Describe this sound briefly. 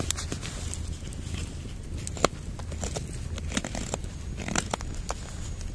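Ahti Vaara puukko knife whittling a wooden stick.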